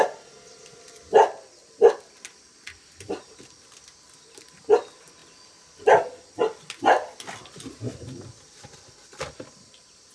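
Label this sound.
dog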